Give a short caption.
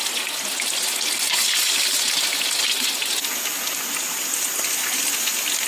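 A spider frying in a pan of hot oil, sizzling and crackling.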